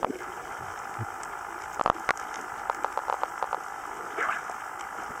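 Underwater recording noise: a steady hiss with many scattered sharp clicks and crackles, the loudest clicks about one and a half seconds in.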